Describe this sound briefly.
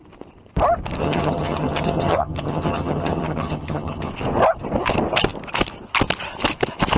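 A dog running flat out, heard from a camera strapped to its body.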